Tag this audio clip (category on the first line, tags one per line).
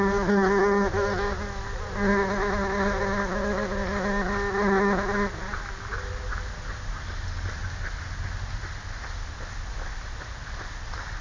Soundscapes > Nature
alice-holt-forest
phenological-recording
soundscape
nature
natural-soundscape
meadow
raspberry-pi
field-recording